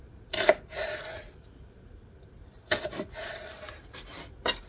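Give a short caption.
A chef's knife slicing and dicing jalapeño and serrano peppers on a plastic cutting board, with irregular sharp taps of the blade on the board.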